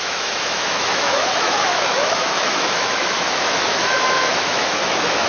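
Steady rushing of a waterfall and the shallow stream below it pouring over rocks, with faint voices from a crowd now and then.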